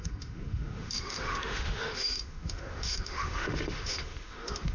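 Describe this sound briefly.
Fishing reel clicking in short, irregular bursts while a hooked fish pulls against the bent rod, over a steady low rumble.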